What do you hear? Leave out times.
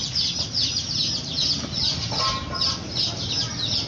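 Chickens in the background.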